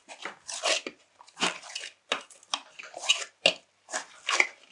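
Egg-and-flour pasta dough being kneaded by hand in a glass bowl: a run of short, irregular sticky squishing sounds, about two or three a second.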